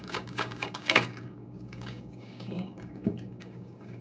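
A baralho cigano (Lenormand) card deck being shuffled by hand: a quick run of card clicks in the first second or so, then softer sounds of cards being laid down on a table, with one louder tap late on.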